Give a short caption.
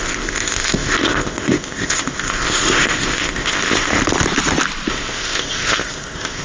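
Crinkling and rustling of a white bag being handled and wrapped around a dead gray squirrel, with many small crackles.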